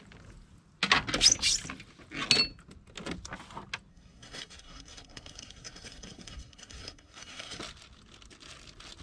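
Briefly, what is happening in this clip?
Clicks, rattles and knocks of fishing gear being handled aboard a plastic kayak.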